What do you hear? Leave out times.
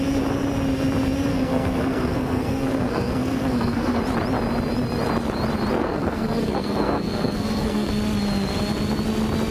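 3DR Iris+ quadcopter's four electric motors and propellers heard from its onboard camera, a steady loud whirring hum.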